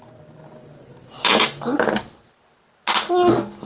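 Two short bursts of a man's voice, about a second and a half apart, after a quiet start with only a faint hum.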